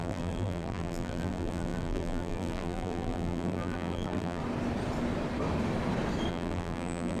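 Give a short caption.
Passenger express train running on the rails: a steady loud rumble with the wheels clicking and clattering over rail joints.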